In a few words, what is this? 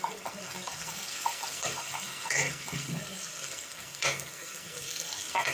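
stirring pan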